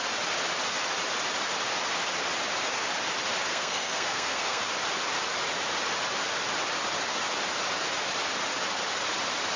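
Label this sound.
river water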